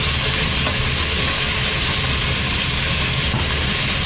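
Pork kidney pieces sizzling as they brown in the bowl of a Cookeo multicooker, a steady frying hiss, while a wooden spatula stirs them and knocks lightly against the bowl a few times.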